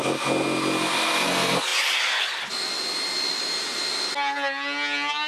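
Woodshop power tools: a Makita jigsaw cutting a rough spruce construction plank, then partway through a benchtop thickness planer's motor running as a board is fed through, its pitch wavering up and down under load.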